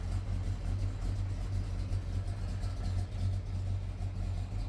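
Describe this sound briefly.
Dodge 440 cubic-inch big-block V8 of a 1969 Charger R/T idling steadily, a deep, even low rumble with no revs.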